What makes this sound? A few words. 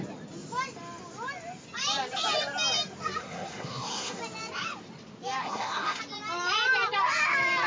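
children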